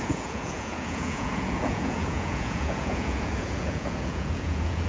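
City street ambience: a steady low rumble with no single event standing out.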